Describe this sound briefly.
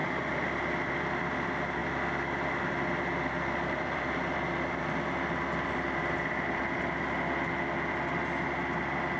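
Bobcat skid-steer loader's engine running steadily under load while it carries a heavy pallet on its forks, heard from the operator's seat.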